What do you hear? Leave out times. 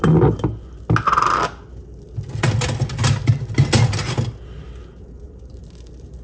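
Kitchenware handled on a countertop.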